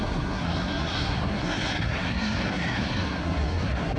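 Distant jet airliner engines: a steady rumble with a faint high whine that swells and fades in the first half.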